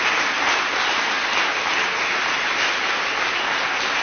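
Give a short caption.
A large seated audience applauding steadily.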